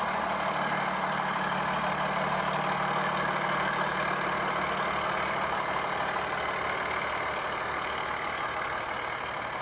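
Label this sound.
truck engine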